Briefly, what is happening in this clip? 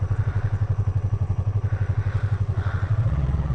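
Motorcycle engine running at low road speed, its pitch dipping and climbing back a few times.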